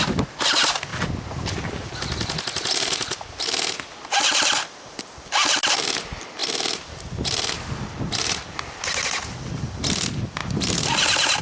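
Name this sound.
airsoft gun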